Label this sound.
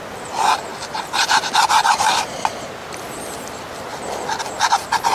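knife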